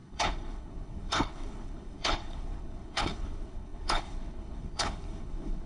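Clock-like ticking: seven sharp, evenly spaced ticks, one a little under every second, over a faint low hum.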